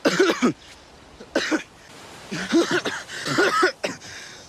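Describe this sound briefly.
A young man coughing and clearing his throat in several hoarse bouts, as if food or drink has gone down the wrong way.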